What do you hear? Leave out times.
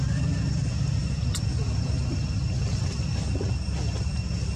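Outdoor background noise: a steady low rumble under constant high-pitched buzzing tones.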